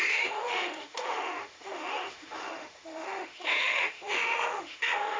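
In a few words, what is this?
puppy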